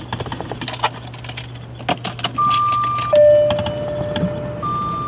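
Keys jangling and clicking at the ignition of a 1999 Jaguar XK8, then about halfway through the dashboard warning chime sounds: a steady tone that switches between a higher and a lower pitch, once the ignition is switched on.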